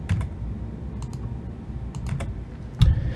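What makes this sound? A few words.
computer keyboard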